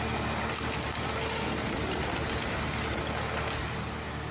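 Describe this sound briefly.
Hydraulic car-body baler running with a steady drone from its hydraulic power pack.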